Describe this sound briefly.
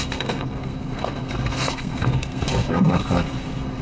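Steady low hum of a car idling, heard inside the cabin, with a few sharp clicks and knocks from handling things in the car.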